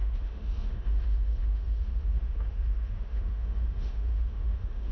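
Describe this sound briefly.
Steady low rumble of wind on the microphone of a camera riding on a moving bicycle, with a few faint clicks.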